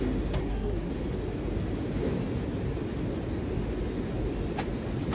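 Steady low rumble of warehouse machinery at a packing station, with a few sharp clicks, two of them close together near the end.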